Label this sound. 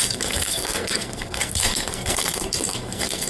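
card pack wrapper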